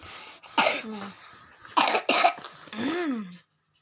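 A person coughing repeatedly: about five harsh coughs in a row, the last one voiced and drawn out.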